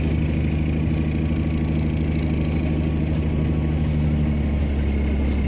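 Heavy wrecker tow truck's diesel engine running steadily while its boom and winch cable hold the crashed tractor-trailer. The engine note shifts a little about four and a half seconds in.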